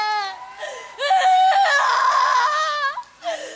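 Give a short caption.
An actress's wordless outbursts on stage: high cries, gasps and laughter-like pulses in about three bursts, sliding and breaking in pitch.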